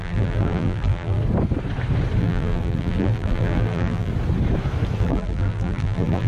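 Wind buffeting the microphone of a mountain biker's action camera at speed, over a steady rumble of tyres on a dirt trail, with scattered short rattles from the bike.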